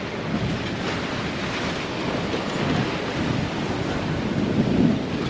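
Strong wind buffeting the microphone in gusts of low rumble, over the rush of water along a sailboat's hull as it sails fast under sail with the engine off.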